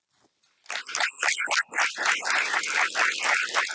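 Audience applauding: many hands clapping, starting about a second in after a short silence and carrying on steadily.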